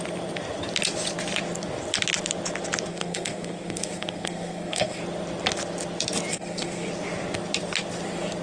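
Thin clear plastic candy mold clicking and crackling as it is handled and pressed, with soft candy being worked onto a paper lollipop stick. There are a dozen or so sharp, irregular clicks spread over several seconds, the loudest near the start and near the end, over a faint steady hum.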